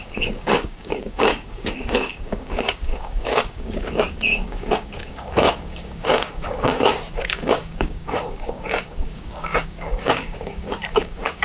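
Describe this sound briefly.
Biting and chewing Hong Kong egg waffles: a steady run of irregular crunches.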